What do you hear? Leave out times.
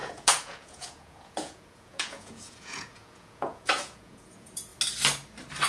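Tabletop handling noises.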